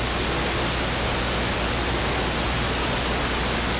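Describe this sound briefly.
Loud, steady hiss of static noise with a low electrical hum underneath, unchanging throughout; no game sounds come through it.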